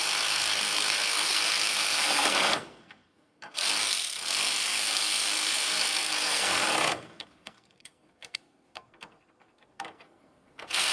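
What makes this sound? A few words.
power ratchet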